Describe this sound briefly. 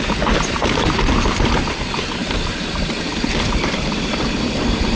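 Mountain bike riding down a dirt trail: tyres rumbling over the ground.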